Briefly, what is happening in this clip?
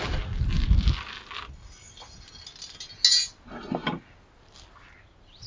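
Metal baking trays scraping and clinking on the brick floor of a wood-fired oven, in several separate scrapes with a few sharp clinks.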